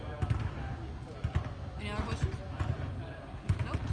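Basketballs bouncing on an arena floor, several dribbles at uneven spacing, as if more than one ball is in play, with background voices partway through.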